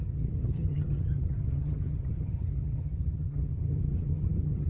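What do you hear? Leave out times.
A car driving along a road, a steady low rumble of engine and tyres.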